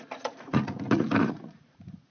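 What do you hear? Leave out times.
Light knocks, taps and rubbing from handling the mast's two tube sections, fitting the top section onto the base. The knocks are irregular.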